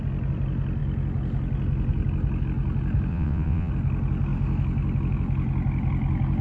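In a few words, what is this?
car exhaust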